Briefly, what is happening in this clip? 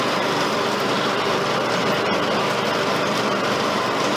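Riding mower's small engine running steadily at a constant speed while cutting down overgrown grass and weeds.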